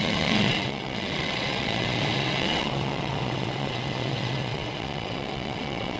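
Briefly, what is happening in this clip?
KTM 1290 Super Adventure's V-twin engine running under way at a steady road speed, over an even rush of wind and road noise.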